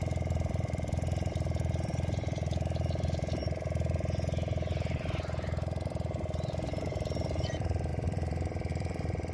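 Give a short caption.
Fishing boat's engine running steadily, a low, even hum that holds unchanged throughout.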